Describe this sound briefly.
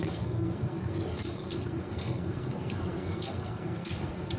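Dry twigs and branches being gathered and handled, giving a scatter of light cracks and clicks over a steady low background hum.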